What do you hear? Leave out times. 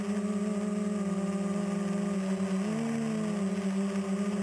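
Quadcopter's four electric motors and propellers running in flight, heard close up from a camera on the frame: a steady buzzing hum.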